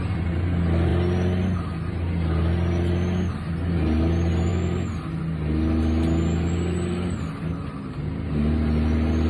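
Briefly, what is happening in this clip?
Heavy diesel truck engine pulling hard through about ten upshifts of a manual truck transmission, heard from inside the cab. Each shift is a brief dip in the engine note, and a turbo whistle climbs in each gear and drops at every shift. The shifts come further apart as the truck gains speed.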